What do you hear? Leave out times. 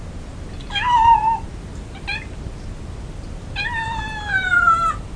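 Kitten meowing several times in high-pitched calls.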